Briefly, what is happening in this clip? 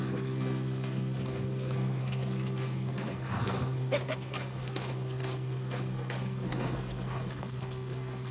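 Horse's hoof steps and scuffs on soft sand arena footing.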